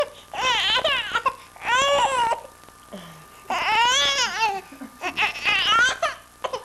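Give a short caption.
A baby vocalizing in a run of high-pitched, drawn-out cries and squeals, each rising and falling in pitch, with short pauses between.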